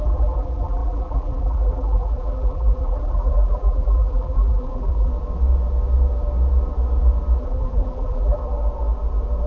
Vilnius, Lithuania, lifts tower
winter skiing tracks. geophone on lift's tower
Vilniaus apskritis, Lietuva, 17 October 2020